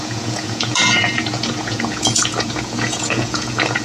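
Breaded chicken patties deep-frying in a pan of oil, crackling and bubbling steadily. Metal tongs clink against the pan a few times, loudest near the end, over a steady low hum.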